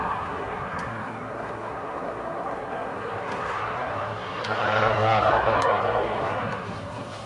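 A passing vehicle: a broad traffic rumble with a steady low hum that swells, eases, and builds to its loudest about five seconds in before fading. A single sharp click comes near the end.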